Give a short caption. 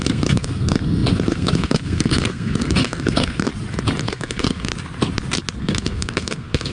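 Fireworks crackling: a dense, uneven stream of small sharp cracks and pops, with louder bangs scattered through.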